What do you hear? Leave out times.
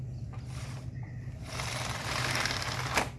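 Pleated mesh mosquito screen sliding along its door track.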